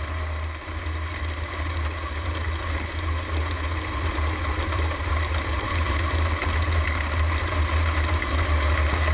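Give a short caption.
Winged dirt-track sprint car's V8 engine running steadily, heard from its cockpit, with other sprint cars' engines around it. The sound gradually grows louder.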